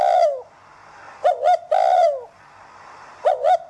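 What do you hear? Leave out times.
Spotted dove cooing a rapid, repeated 'gù' call, the kind Vietnamese keepers use to stir other doves into cooing.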